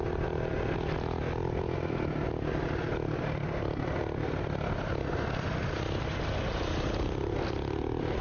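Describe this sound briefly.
Mini bike engine running while being ridden, its pitch rising and falling as the throttle opens and closes.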